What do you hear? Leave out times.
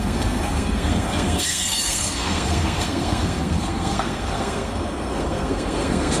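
Freight train tank cars rolling past at close range, a steady loud rumble and clatter of steel wheels on the rails.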